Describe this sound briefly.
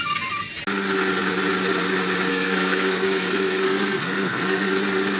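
Mixer grinder motor running steadily as it grinds soaked lentils and red chillies into a coarse adai batter.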